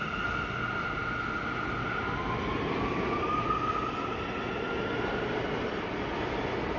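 Stainless-steel subway train pulling out of an underground station on the next track: loud, steady rumble of the cars, with a high whine rising in pitch from about one and a half to five and a half seconds in as it gathers speed.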